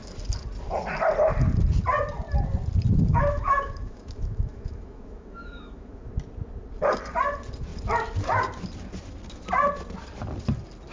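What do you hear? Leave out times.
Dogs barking and yipping in play, short sharp barks coming in quick runs with brief pauses between.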